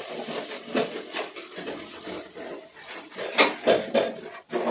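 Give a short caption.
Steel-wool scrubber rubbing over the soapy stainless-steel top of a two-burner gas stove.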